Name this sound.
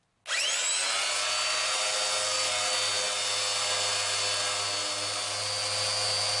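sander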